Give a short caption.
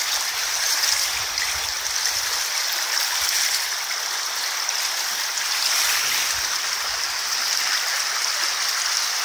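Rushing water of a stream or small river flowing steadily: an even hiss with no pitched sounds.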